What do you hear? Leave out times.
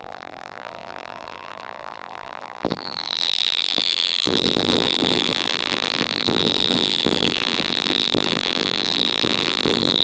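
Fireworks display.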